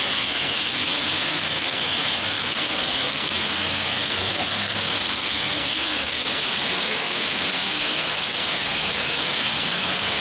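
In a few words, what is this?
rain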